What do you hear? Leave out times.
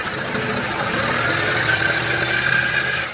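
Bosch GST 700 jigsaw with a T101AO curve blade cutting through plywood.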